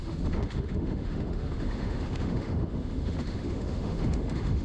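Mountain bike riding fast over a rough dirt trail: steady tyre rumble with constant small rattles and clicks from the bike.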